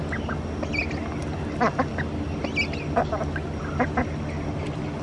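Domestic ducks quacking in a string of short calls, the loudest about two seconds in, over a steady low hum.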